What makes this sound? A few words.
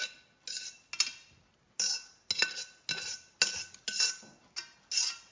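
tongs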